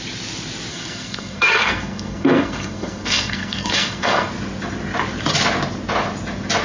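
Tableware clinking and knocking at a dining table: a sharp clink about one and a half seconds in and a thud just after, then a run of small, irregular taps and clicks as a glass jar of green salsa is handled and shaken out over a plate with a fork on it.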